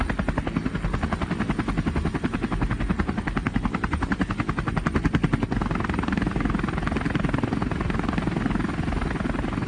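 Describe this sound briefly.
Eurocopter EC135 helicopters in flight, the main rotors beating in a rapid, even pulse.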